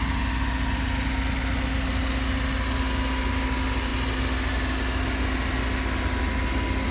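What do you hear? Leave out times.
Mitsubishi Minicab kei truck's engine idling steadily, a low even hum.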